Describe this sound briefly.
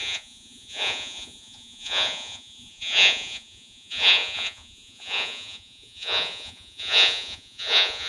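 HO scale model of a South Australian Railways F class steam tank locomotive, its built-in sound playing steam exhaust chuffs through a small speaker.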